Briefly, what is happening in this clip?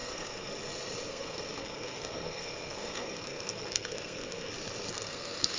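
Slabs of pork belly sizzling in hot fat in a pot on a gas burner, with scattered crackles.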